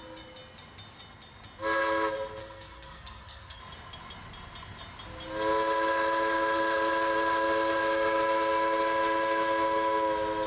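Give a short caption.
An 80-ton diesel switcher's air whistle, the Hancock 4710 chime, sounding the grade-crossing signal: long, long, short, long. A crossing bell rings quickly and evenly between the blasts.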